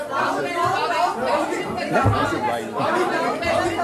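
Several people talking at once away from the microphones, a low chatter of voices in a large room.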